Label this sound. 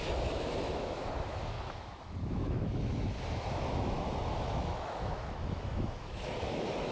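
ocean waves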